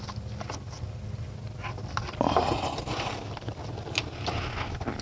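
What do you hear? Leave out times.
Hands pressing a fuel rail and its injectors down into the intake ports, with short spells of rubbing and scraping and a few clicks over a steady low hum.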